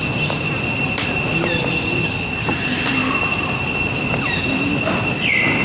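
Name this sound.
insects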